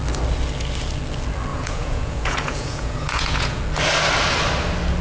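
Paper word cards being handled and pressed onto a whiteboard: a few light, sharp taps in the middle, then a brief rustling swish of paper about four seconds in.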